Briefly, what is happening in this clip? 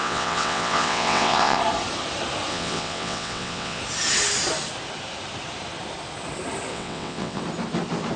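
Steam locomotive and its coaches running past a station platform: a steady hiss of steam over the rolling of the train.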